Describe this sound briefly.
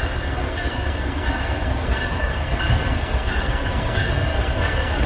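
A freight train led by two GE ES43BBi diesel-electric locomotives approaching, with a low engine rumble growing steadily louder.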